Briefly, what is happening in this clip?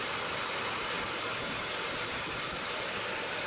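1977 Mercury Cougar XR7's V8 engine idling steadily.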